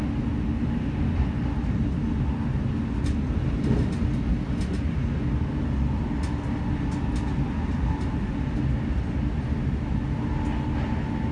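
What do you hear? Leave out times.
Steady rumble and rush inside a GWR Hitachi intercity train's passenger coach at high speed: wheels running on the rails and air noise. A faint whine comes and goes, with a few light clicks.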